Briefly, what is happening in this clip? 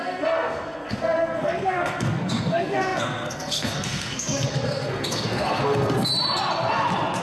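A basketball game on a hardwood gym court: a ball dribbling and bouncing, sneakers squeaking, and players and coaches calling out, all echoing in the large hall.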